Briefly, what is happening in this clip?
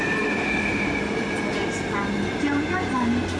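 Interior sound of a New Taipei Metro Circular Line train running.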